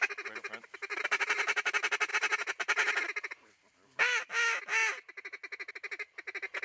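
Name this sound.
goose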